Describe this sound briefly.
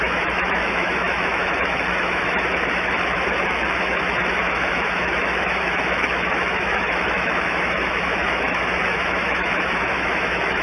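Steady, even hiss with a faint low hum under it, from the outdoor nest camera's microphone, unchanging throughout.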